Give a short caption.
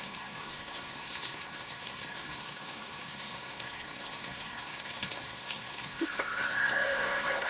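Steady rain falling, with many small drop ticks.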